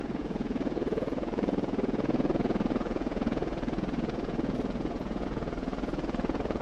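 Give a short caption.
AH-64D Apache attack helicopter running steadily.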